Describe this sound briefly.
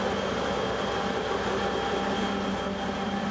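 Trams rolling past on street track with loud, steady wheel-on-rail noise.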